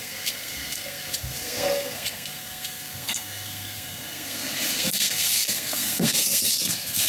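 A sheet of painting paper slid and turned on a cloth-covered table: a rubbing, scraping rustle starting about four and a half seconds in and lasting a couple of seconds, loudest near the end. Faint steady ticking runs beneath it.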